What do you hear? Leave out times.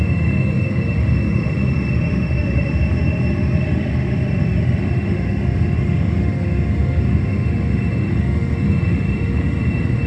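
Steady noise of a heavy tropical downpour mixed with the constant low rumble of traffic on an elevated highway.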